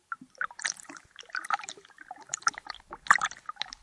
Lithuania, Vilnius, on a tiny ice
contact microphones placed on a tiny ice of the river's edge
30 January 2013